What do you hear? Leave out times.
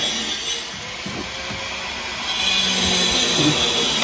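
A cordless drill with a step drill bit cuts through a steel plate, grinding.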